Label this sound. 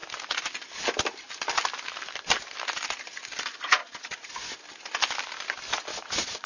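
foam board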